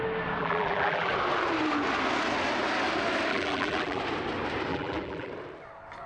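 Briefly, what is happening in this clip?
Jet noise from Blue Angels F/A-18 Hornets flying past.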